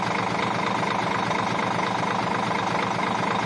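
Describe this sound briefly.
Scania R 450 tractor unit's 13-litre inline-six diesel idling steadily.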